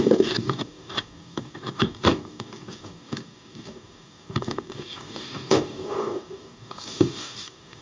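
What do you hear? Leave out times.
Hands handling the plastic housing and wiring of a Makita cordless heat gun during reassembly: scattered light clicks, taps and short rustles.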